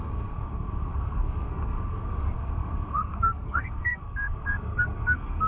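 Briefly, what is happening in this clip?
Boat engine running steadily under way, a low rumble with a constant whine.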